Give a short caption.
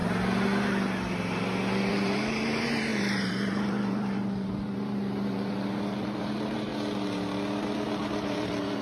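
Diesel pickup engines revving. The first revs hard at the exhaust.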